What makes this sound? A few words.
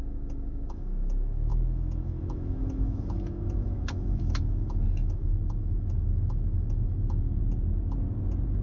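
car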